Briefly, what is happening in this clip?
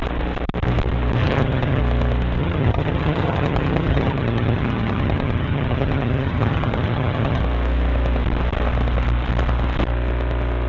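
RC truck's motor running steadily, heard close up through the truck's onboard camera.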